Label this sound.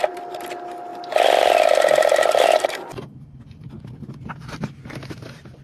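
sewing machine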